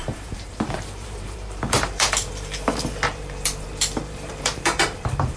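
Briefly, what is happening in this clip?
Plates and cutlery clinking and knocking against each other, a run of irregular sharp clinks with a few louder ones, as food is served up.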